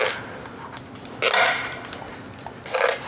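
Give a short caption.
Cordless drill/driver running engine bolts in a string of about seven short trigger bursts, its clutch set to 7 so it stops short of final torque. Before the bursts come scattered clicks and knocks of parts and bolts being handled.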